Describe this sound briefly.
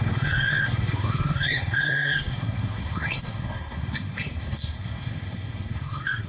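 Infant macaque crying.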